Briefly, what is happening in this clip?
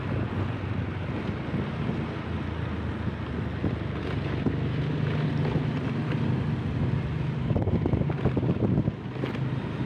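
Motorcycle engine running while being ridden, with heavy wind noise on the handlebar-mounted microphone.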